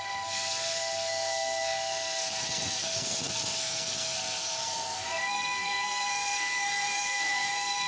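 Pacific-type (4-6-2) steam locomotive's whistle held in one long blast, several notes sounding together, with a slight step up in pitch about five and a half seconds in. Steam hisses loudly underneath as the locomotive pulls away.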